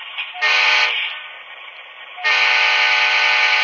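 HO-scale Atlas U30C model diesel locomotive's sound decoder sounding its horn through the model's onboard speaker: a short blast about half a second in, then a long blast near the end. Under both runs the decoder's steady engine hum.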